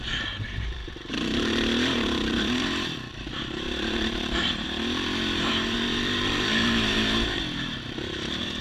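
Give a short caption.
Yamaha dirt bike engine running as the bike is ridden along a dirt trail, its pitch rising and falling again and again with the throttle and gear changes.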